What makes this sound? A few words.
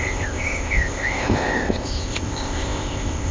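birds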